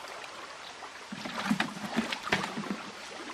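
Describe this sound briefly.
Shallow water sloshing and splashing as a wet cast net is handled and gathered by hand, over a steady hiss of running water.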